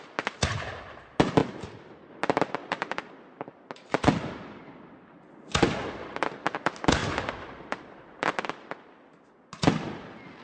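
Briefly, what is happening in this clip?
Aerial firework shells bursting in quick succession, each bang trailing off as it fades.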